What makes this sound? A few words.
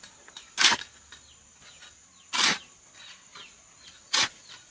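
tool strikes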